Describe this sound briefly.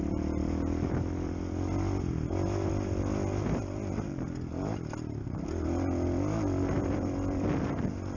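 Engine of a 250 cc dirt bike being ridden along a rough, rocky track, its pitch rising and falling with the throttle, with brief dips where the throttle is rolled off, heard from the rider's helmet.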